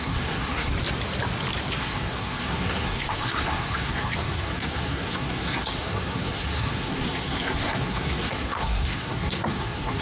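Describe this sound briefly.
Small, irregular water splashes and drips as a live baitfish on a short line, at the tip of a long bamboo pole, is skipped and dragged across the river surface. A few soft low rumbles come and go.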